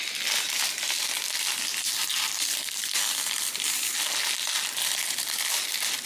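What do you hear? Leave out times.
A few sharp clinks and clicks of utensil on dishware, a louder knock.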